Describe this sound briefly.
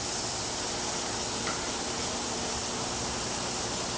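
Chicken pieces sizzling on a hot propane gas grill grate: a steady frying hiss, with a few faint ticks of tongs against the grate.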